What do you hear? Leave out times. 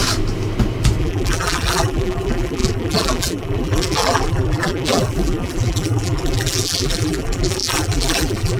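Cardboard trading-card hobby box (2017-18 Upper Deck Synergy hockey) being opened and its foil packs handled and torn: scattered crinkles, scrapes and taps.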